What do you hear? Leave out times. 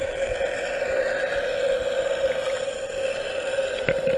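A steady hum heard under water through a waterproof camera.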